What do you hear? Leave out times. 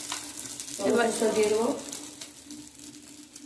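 Chow mein noodles sizzling as they are stir-fried in an aluminium wok.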